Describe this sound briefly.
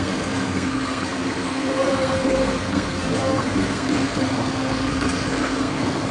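Small electric motors of radio-controlled construction trucks whirring with a steady hum.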